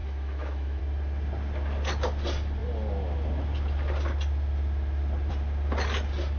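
Boat engine running with a steady low drone, while loose gear knocks and clatters a few times as the yacht rolls in the swell.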